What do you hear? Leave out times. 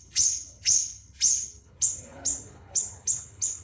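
Small songbird singing.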